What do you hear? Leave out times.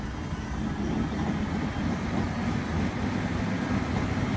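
Cummins NT855G6 inline-six diesel engine of a 275 kW generator set starting up from cold.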